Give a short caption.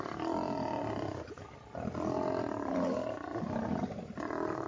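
Lions growling and snarling at one another while feeding together on a kill, one deep growl after another with short breaks between them.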